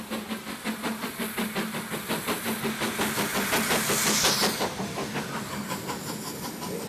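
GWR Castle class No. 7029 Clun Castle working hard, its exhaust beating rapidly and evenly and growing louder as it draws close. Near the end the sound cuts abruptly to the much quieter, steady sound of a train further away.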